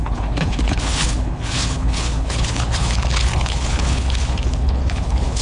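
Plastic bags and ice packs crinkling and rustling in a cooler as hands dig through it and lift out a zip-top bag, in many short sharp crackles over a steady low rumble.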